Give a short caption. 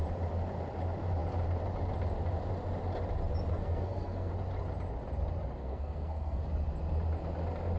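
Heavy diesel earthmoving machinery working: a steady deep engine rumble with a rougher noisy layer above it, unbroken throughout.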